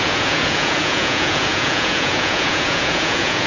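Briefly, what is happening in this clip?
Several thin waterfalls spilling over a rock ledge into a lake: a steady, even rush of falling water.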